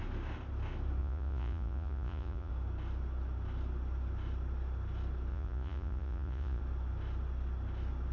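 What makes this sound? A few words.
bus engine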